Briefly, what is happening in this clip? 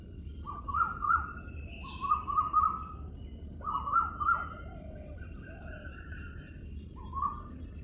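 Birds calling.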